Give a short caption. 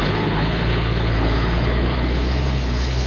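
GMC C8500 dump truck's diesel engine running steadily as the truck drives along, heard from outside the cab.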